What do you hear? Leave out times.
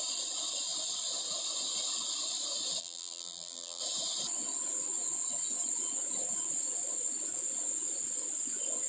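Waterfall rushing steadily under a loud, shrill insect chorus.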